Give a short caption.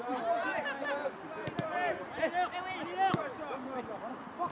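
Overlapping voices of football players and onlookers shouting and talking across the pitch.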